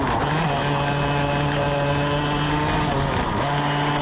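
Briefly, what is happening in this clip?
Yamaha KT100 single-cylinder two-stroke kart engine with a Y-pipe exhaust, heard onboard at racing speed.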